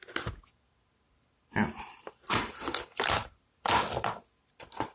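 Knocking and scraping of a generator's plastic housing and control panel being handled and shifted: a few light clicks, then a cluster of loud knocks and scrapes in the middle, the three loudest less than a second apart.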